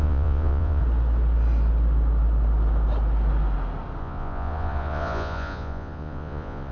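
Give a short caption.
Roadster driving on an open road: a steady low engine and road drone.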